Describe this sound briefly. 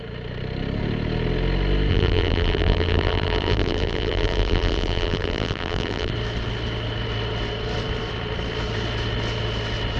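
BMW R1250 GSA's boxer-twin engine running under way.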